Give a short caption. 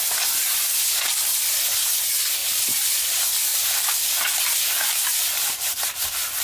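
A small plastering tool rubbed over fresh cement render on a wall, smoothing the surface: a continuous gritty scratching, broken by three brief pauses.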